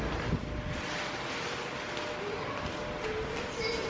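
Loaded shopping trolley rolling fast over a hard tiled floor, its wheels and wire basket rattling with a continuous low rumble that is strongest in the first second.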